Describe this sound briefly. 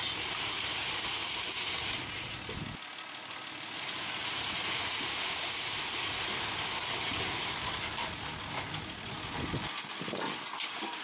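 Diesel dump truck engine running as the truck reverses and tips its load.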